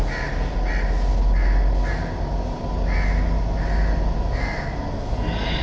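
Crows cawing over and over, short calls coming about every half second, over a steady low rumble.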